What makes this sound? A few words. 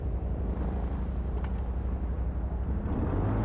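airboat engine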